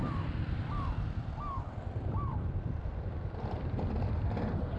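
Motorbike riding along a road: engine rumble with wind noise on the microphone. Four short, evenly spaced rising-and-falling chirps sound over it in the first half, and a rougher hiss builds near the end.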